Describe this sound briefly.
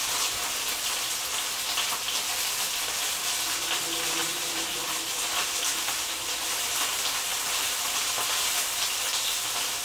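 Chicken thighs sizzling steadily as they fry in a pan.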